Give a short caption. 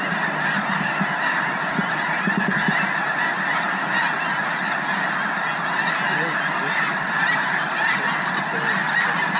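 A huge flock of snow geese calling all at once: a dense, unbroken chorus of honking.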